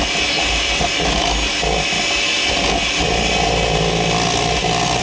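Handheld electric mixer running steadily, its beaters whisking eggs into cupcake batter in a stainless steel bowl.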